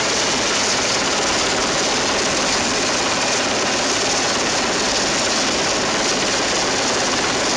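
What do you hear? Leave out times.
Coastguard helicopter hovering low overhead: very loud, steady rotor and turbine noise with downwash buffeting the microphone.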